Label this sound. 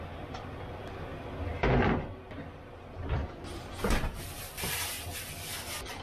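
cutting board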